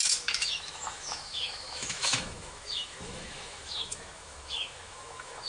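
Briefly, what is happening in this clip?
Ratchet wrench and socket clicking and clattering on a gearbox bolt.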